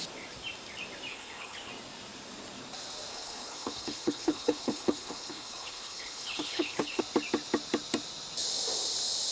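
Wooden knife handle tapping a green twig in two runs of quick light knocks, about five a second. The tapping loosens the bark so the twig's core can be pushed out.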